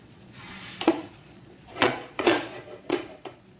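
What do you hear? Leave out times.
Oil sizzling steadily on a hot flat griddle pan as rolled wraps fry on it.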